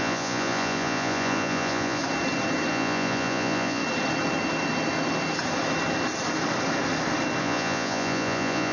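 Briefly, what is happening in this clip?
Automatic 5-ply board pasting machine running: a steady whooshing whir from its suction-feed blower and belts, with a thin high whine held throughout.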